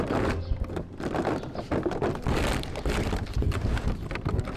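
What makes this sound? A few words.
cardboard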